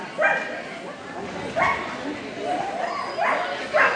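A dog barking excitedly in a series of short, sharp barks, about five in four seconds and unevenly spaced, over a background murmur of people talking.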